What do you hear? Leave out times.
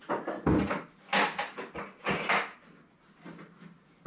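A hard plastic power-tool case being opened and handled: an irregular run of clicks and knocks.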